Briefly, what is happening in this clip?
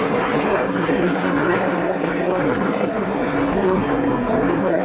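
Loud, steady jet noise from an F/A-18 Hornet fighter's engines.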